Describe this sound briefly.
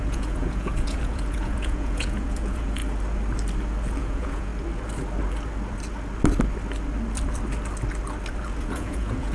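Eating sounds of panipuri (fuchka): fingers cracking crisp puri shells, puris dipped into glass bowls of pani, and chewing, with many small clicks and clinks.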